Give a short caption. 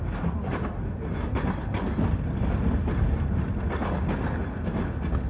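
Passenger train running along the track, heard from inside a carriage: a steady low rumble with scattered clacks of the wheels on the rails.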